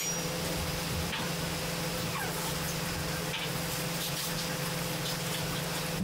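Fine-tipped ink pen on sketchbook paper: a few faint scattered ticks and small squeaks as the nib touches and drags, over a steady low hum.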